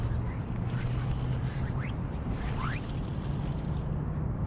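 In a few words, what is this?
ambient noise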